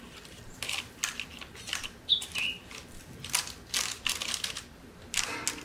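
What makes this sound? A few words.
parchment paper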